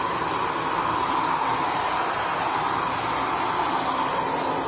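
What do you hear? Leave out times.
Handheld hair dryer running steadily as it blows a long-haired cat's wet fur dry: a constant loud whoosh with a steady whine in it.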